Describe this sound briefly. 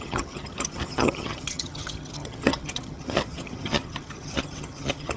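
A person chewing battered fried fish close to the microphone: a run of many small, irregular crisp crunches from the fried coating.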